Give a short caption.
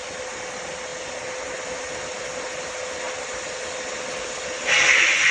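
Vapor hone blast nozzle spraying water and glass-bead slurry at carburetor parts inside the cabinet.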